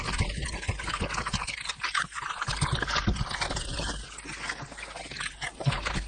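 Gloved hands squeezing and kneading fresh sea mustard (wakame) in a steel bowl of water: irregular wet squelches, splashes and drips.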